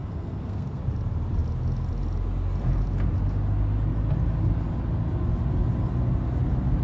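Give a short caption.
Engine and road rumble of a manual-transmission Renault driving at moderate speed, heard from inside the cabin.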